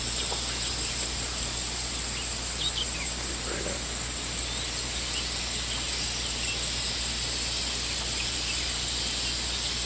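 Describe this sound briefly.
Steady high-pitched insect chorus with a fine, even pulsing, joined by a few short knocks and rustles.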